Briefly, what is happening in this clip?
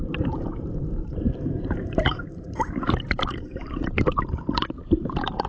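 Underwater sound picked up by a camera in its housing: gurgling, bubbling water with frequent sharp clicks and knocks.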